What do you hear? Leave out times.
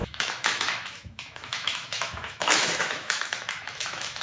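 Empty plastic water bottles clattering and crinkling as puppies bat, bite and push them across the floor: a run of irregular clicks and knocks.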